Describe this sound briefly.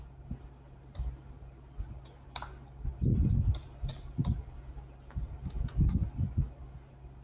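Typing and clicking on a computer keyboard and mouse, in irregular short runs of clicks.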